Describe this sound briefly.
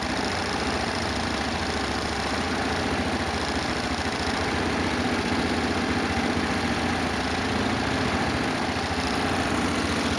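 Quad bike (ATV) engine idling steadily.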